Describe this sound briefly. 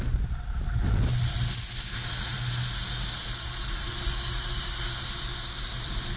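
Airflow rushing over the microphone of a paraglider pilot's harness-mounted camera in flight.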